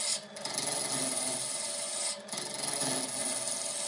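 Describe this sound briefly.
A wood lathe spinning a large wooden blank while a hand-held turning tool cuts into it.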